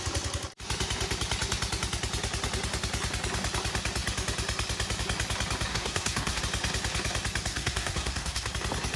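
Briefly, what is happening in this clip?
Engine-driven stone-grinding machine running steadily with a fast, even beat and some clatter.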